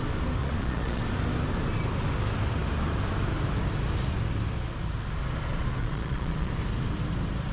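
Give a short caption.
Steady city traffic heard from a motorbike riding among cars, buses and trucks: a constant low rumble of engines and road noise.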